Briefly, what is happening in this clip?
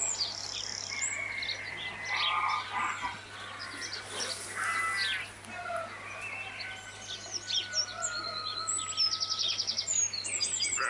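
Farmyard sound bed: small birds chirping and trilling throughout, with chickens calling.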